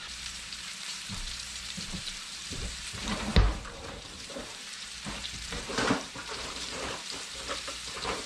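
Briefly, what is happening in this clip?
Fish pieces sizzling steadily as they fry in a skillet.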